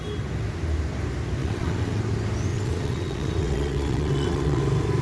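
Road traffic passing close by: cars and a motorcycle driving past, their engines making a steady rumble that grows a little louder about a second in.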